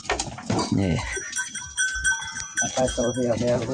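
Goats in a pen bleating briefly, amid their shuffling about.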